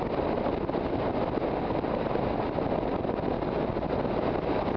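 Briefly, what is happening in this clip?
Wind rushing steadily over the on-board microphone of a Yamaha XT660Z Ténéré being ridden, with the bike's single-cylinder engine running underneath. The noise eases briefly a few times.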